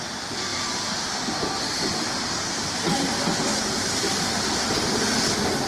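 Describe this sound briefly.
MÁV class 424 steam locomotive pulling a train: running noise and steam hiss.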